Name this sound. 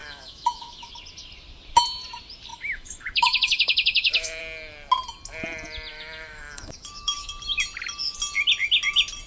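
cow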